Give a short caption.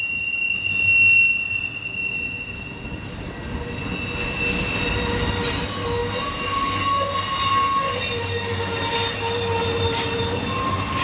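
Double-stack container train rolling past, its steel wheels squealing on the rails in long held tones, several at once, that fade in and out over the steady rumble of the cars.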